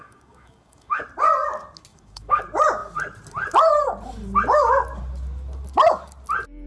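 Small dog barking, about a dozen short high yaps in quick runs, with a low steady hum underneath from about one and a half seconds in.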